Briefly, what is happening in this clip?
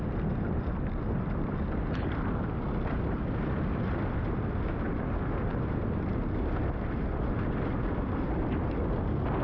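Strong wind buffeting the microphone of a GoPro on a Hobie 16 sailing catamaran under way, mixed with the rush of water past the hulls. A loud, steady, heavy rumble with no letup.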